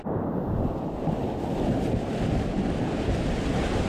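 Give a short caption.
Rushing whitewater of a river rapid heard close up from a kayaker's helmet camera, with water and wind buffeting the microphone.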